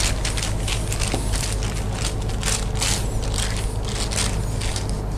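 Rolling pin pressing dough flat under a sheet of baking paper: the paper crinkles and rustles in short, uneven strokes, a few a second.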